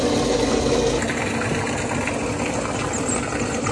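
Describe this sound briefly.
Steady hum of a small motor running, over a light wash of noise.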